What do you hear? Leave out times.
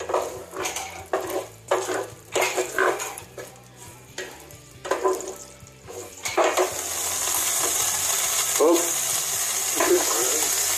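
Wooden spatula stirring and scraping sautéing garlic, onion and ginger in a stainless steel frying pan, with short clacks against the pan.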